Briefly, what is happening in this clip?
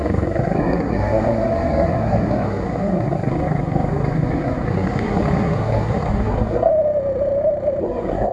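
CFMoto CF800-Z8 side-by-side's 800 cc V-twin engine revving up and down over and over as the buggy works through deep mud and water.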